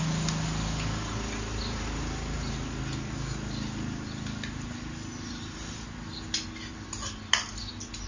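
Spoons clicking and scraping against bowls and a serving plate over a steady low hum, with several sharp clinks in the last two seconds.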